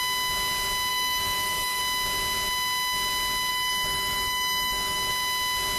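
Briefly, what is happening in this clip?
Continuous high-pitched feedback whine from a failed microphone: one steady tone with overtones above it and a fainter wavering hum below, unchanging in level.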